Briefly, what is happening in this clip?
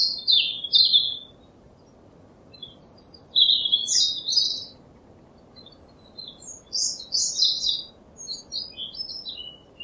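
A songbird singing.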